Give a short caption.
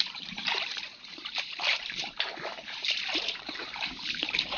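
Water splashing and trickling, with many irregular small splashes over a steady wash.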